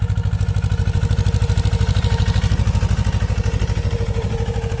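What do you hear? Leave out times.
Mahindra Jivo 245 compact tractor's two-cylinder diesel engine running steadily under load as it pulls a reversible plough, with a faint steady whine over the engine note.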